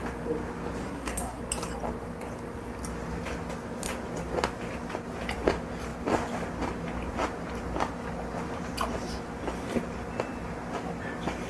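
A person chewing a crunchy mouthful that includes napa cabbage kimchi, close to a lapel microphone: a steady run of small crunches, with two louder ones about halfway through.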